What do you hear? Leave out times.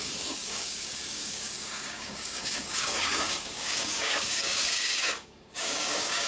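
Compressed air hissing from an air hose's blow gun in long continuous blasts as dust is blown off the back of a tractor.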